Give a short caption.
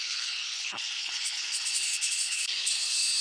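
Electric angle grinder running continuously against the steel edge of a tree-shear blade, grinding it back into shape. It gives a steady high whine over a grinding hiss, and its pitch sags briefly several times as the disc is pressed harder into the metal.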